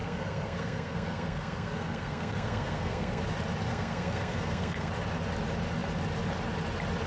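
A steady low hum from the kitchen while a chilli-tomato sauce cooks in a wok. A few light clicks come later on, the sharpest just before the end.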